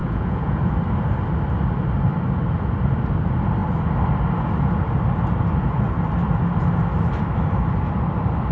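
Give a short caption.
Steady running noise of an E5-series Shinkansen train at reduced speed: an even low rumble of wheels on rail and rushing air.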